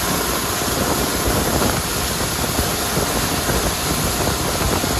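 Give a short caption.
Wood-Mizer LT40 portable band sawmill running, its engine going steadily.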